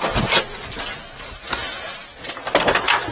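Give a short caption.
Scattered knocks, clicks and clatter of footsteps and handling as a worker opens an access hatch and climbs down a ladder into a crawlspace, with a few sharper knocks standing out.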